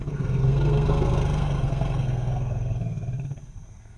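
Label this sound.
elephant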